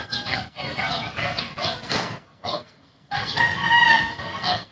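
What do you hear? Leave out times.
Chickens calling, with roosters crowing in several drawn-out calls that bend in pitch. The sound cuts out briefly now and then.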